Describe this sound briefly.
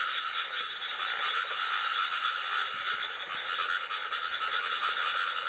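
A chorus of many frogs of more than one kind calling together: a dense, continuous high trilling.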